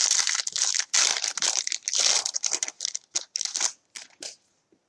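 Wrapper of a 2015 Topps Valor football card pack crinkling as it is torn open by hand. Dense crackling for about three seconds, thinning to a few scattered crinkles that stop about four and a half seconds in.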